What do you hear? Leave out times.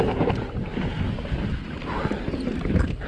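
Enduro mountain bike descending a dirt trail: tyres rumbling over the loam, the bike rattling and clattering over bumps, with wind buffeting the microphone.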